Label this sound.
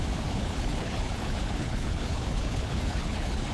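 waterfall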